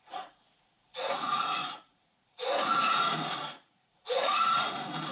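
Hand-turned valve seat cutter scraping a valve seat in a UMZ Evotech 4216 cylinder head: a short scrape, then three strokes of about a second each with brief pauses between.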